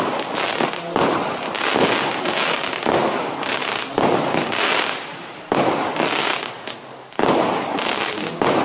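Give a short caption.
Celtic Fireworks 'Bite Me Harder' multi-shot firework cake firing.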